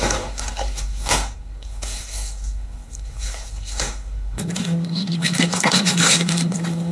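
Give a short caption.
Close-miked eating sounds: pulling apart and biting into crispy fried chicken, with sharp crunches.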